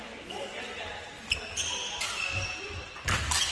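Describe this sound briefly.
Badminton rackets smacking shuttlecocks in sharp, irregular cracks that echo in a large hall. Sneakers squeak in short high chirps on the wooden court floor. Indistinct players' voices run underneath.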